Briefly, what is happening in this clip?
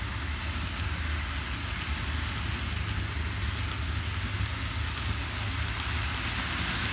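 N-scale Kato model of a JR Kyushu 787 series train running on layout track.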